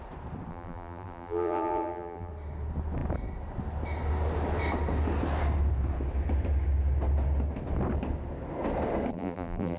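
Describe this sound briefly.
Passenger train passing along a station platform.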